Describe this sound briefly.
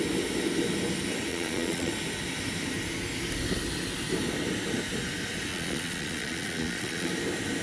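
Hair dryer blowing steadily on a small dog's fur: an even, loud rushing of air with a faint high motor whine.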